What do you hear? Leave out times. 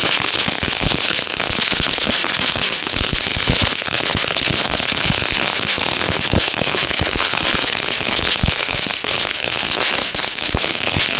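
A cluster of small Category 1 ground fireworks going off. It starts with a soft hiss.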